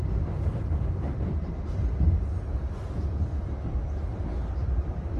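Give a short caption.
R68A subway car running at speed, heard from inside the car: a steady low rumble of wheels on track with scattered clacks.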